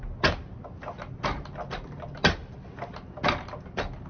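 Punches with wrapped fists landing on a makiwara, a padded striking board on a wooden post: four sharp hits about a second apart, with fainter knocks between them.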